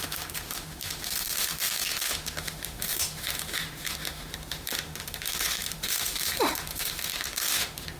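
A crinkly plastic toy wrapper bag crackling as it is handled and cut open with scissors.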